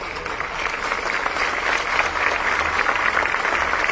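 Crowd applauding, swelling over the first second and then holding steady.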